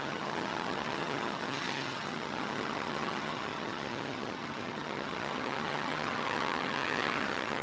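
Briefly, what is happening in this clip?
Steady traffic noise from a busy city street.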